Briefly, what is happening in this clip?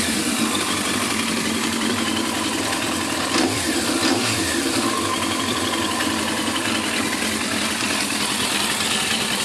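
Suzuki GSX-R1100 WP's liquid-cooled inline-four running through a full Yoshimura exhaust.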